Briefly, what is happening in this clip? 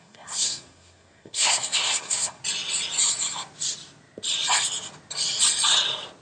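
Black felt-tip marker drawing on paper: a string of short scratchy strokes with brief pauses between them as a flower stem and leaf are inked.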